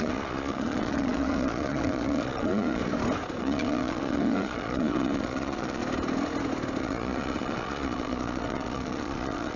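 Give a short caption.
Dirt bike engine running at low revs with repeated throttle blips, the pitch rising and falling, as the bike climbs slowly over a rocky trail, with some clatter over the rocks.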